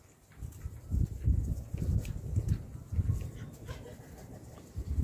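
A flock of Muscovy ducks making low, quiet sounds in short, irregular bursts, with a few faint ticks.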